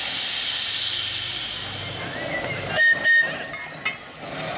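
Manx Electric Railway tram Car 6 releasing a sudden burst of compressed-air hiss that fades over a couple of seconds, then giving a short double toot on its air whistle about three seconds in, over a low steady hum.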